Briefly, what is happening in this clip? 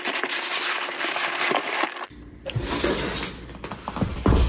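A cardboard box and its packaging being opened and handled: rustling, tearing and scraping.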